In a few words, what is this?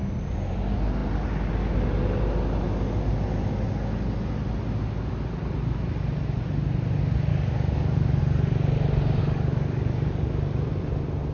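road traffic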